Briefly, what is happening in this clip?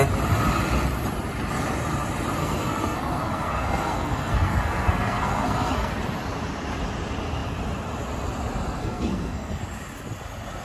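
Semi trucks' engines running past with two air-horn blasts.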